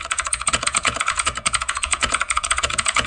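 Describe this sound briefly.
Fast typing on a Redragon K552 Kumara mechanical keyboard: a dense, steady stream of key clicks and keystrokes, broken by a few short pauses.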